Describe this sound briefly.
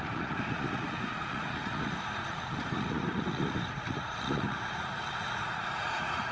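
Kubota M6040SU diesel tractor engine running steadily under load while pulling a cultivator through dry soil, with an uneven low rumble that swells and fades.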